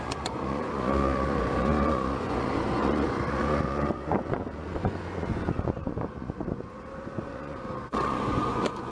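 Motor scooter engine running under throttle as the scooter rides along, with a steady whine that wavers in pitch and drops off briefly near the end.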